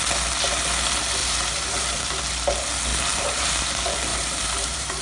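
Chopped tomatoes and onions sizzling in hot oil in a clay pot as they are stirred: a steady frying hiss with a few light clicks from the stirring.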